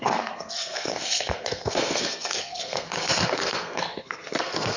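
Paper rustling and crinkling as a folded paper instruction card is pulled from a small cardboard box and unfolded, with irregular small ticks and taps.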